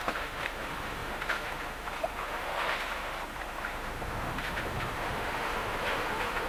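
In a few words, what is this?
outboard motor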